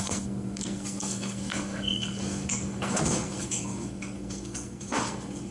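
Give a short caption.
Stainless-steel refrigerator door pulled open by its handle.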